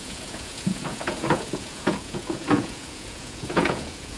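Chopped onion, garlic and chili peppers sizzling in oil on a Blackstone steel flat-top griddle, a steady hiss broken by a few short, sharp pops.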